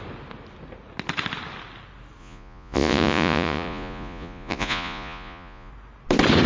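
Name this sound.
firework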